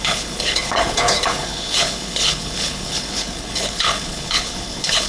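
Metal spoon stirring and scraping diced onions and bell peppers sautéing in oil in an enamelled cast-iron pan, sweating the peppers: a steady sizzle under irregular scrapes, with a short ringing note about a second in.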